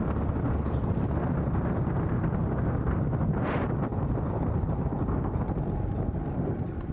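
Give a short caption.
Motorcycle riding on the road, its engine running under steady wind noise on the microphone.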